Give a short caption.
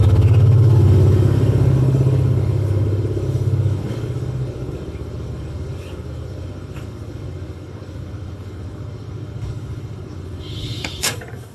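A motor vehicle passing by.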